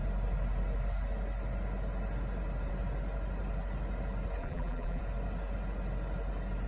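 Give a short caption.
Steady low rumble inside a vehicle's cab, with the engine running and the vehicle at or near a standstill.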